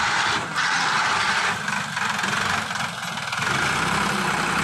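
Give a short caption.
Diesel tractor engine running steadily at low speed with a trolley hitched behind.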